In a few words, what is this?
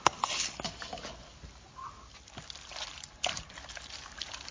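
mixing bowl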